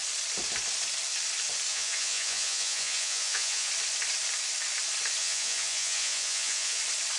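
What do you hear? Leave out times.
Cooking oil in a wok sizzling, growing steadily louder as it heats up for deep-frying. A few light clicks of a fork against a glass mixing bowl are scattered through it.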